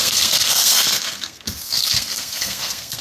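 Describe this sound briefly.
Gift wrapping paper being ripped off a box and crumpled.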